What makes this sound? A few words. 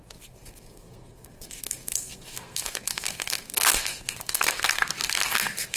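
foil wrapper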